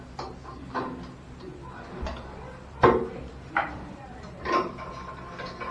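A few sharp clicks and knocks of hands fitting and handling parts on a shower mixer valve set in the wall, the loudest about halfway through. A faint steady tone comes in near the end.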